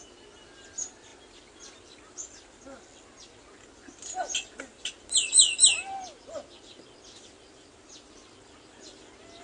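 Birds calling: thin high chirps about once a second, and a little past halfway a quick run of three loud, falling squeaky calls, with a few lower downward-arching notes around them.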